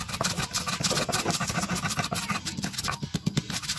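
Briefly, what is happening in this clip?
Stone pestle crushing and grinding shallots and garlic in a stone mortar (cobek): quick irregular knocks and gritty stone-on-stone scraping.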